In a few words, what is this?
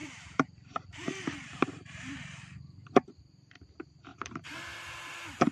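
toy excavator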